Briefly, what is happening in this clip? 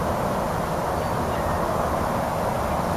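Freight train of flat cars loaded with logs rolling past at close range: a steady rumble of wheels on the rails.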